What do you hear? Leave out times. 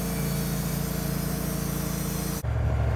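Petrol engine of a Wood-Mizer LT15 portable bandsaw sawmill running at steady speed, starting suddenly. Its sound changes abruptly several times, with a high hiss coming and going.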